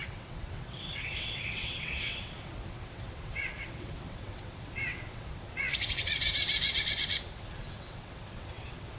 Soundscapes > Nature
Morning Birds in City Park
A recording of the morning birds in a city park in Nashville TN. Equipment: Pair omni Clippy EM272 mics. Zoom F3 field recorder.
field-recording, breeze, bird, ambiance, birds, citypark, nature, forest